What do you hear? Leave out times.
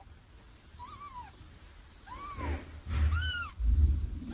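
Newborn kittens mewing.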